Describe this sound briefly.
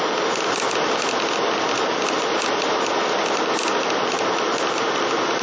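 A car driving along a road: steady road and engine noise, with many small clicks and rattles scattered through it.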